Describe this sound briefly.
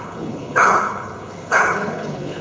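Recorded dog barking played over loudspeakers into a hall.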